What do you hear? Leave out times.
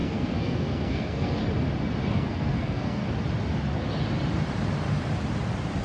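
Airbus A320-216 jet engines at climb power just after takeoff: a steady jet rumble, growing somewhat louder, with a faint high whine that slowly falls in pitch.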